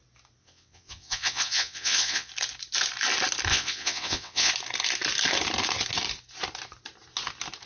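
Foil wrapper of a Bowman Chrome trading-card pack being torn open and crinkled by hand. A dense crackling starts about a second in and thins to scattered crackles near the end.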